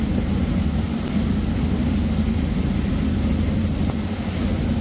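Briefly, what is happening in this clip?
Passenger ferry's engines running steadily under way, a loud low rumble, heard on deck with water and wind noise.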